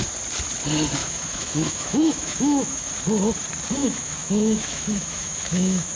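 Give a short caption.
A person making wordless hooting grunts.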